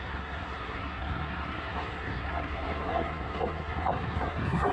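GE C36-7i diesel locomotives' engines running as the pair pulls away and approaches, a steady low rumble that slowly grows louder. Short squeaks come over it in the second half.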